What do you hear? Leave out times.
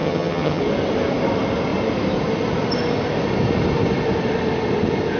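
Siemens C651 metro train pulling out of the station: its traction motors hum with a steady tone over the rumble of the wheels on the rails.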